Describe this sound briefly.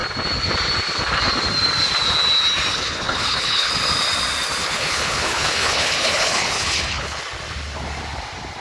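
Airbus A330 jet airliner passing low overhead on final approach with its gear down.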